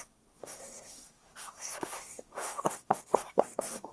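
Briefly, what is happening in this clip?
Markers writing quickly on hand-held boards: an irregular run of short scratchy strokes and taps, with a few brief pauses.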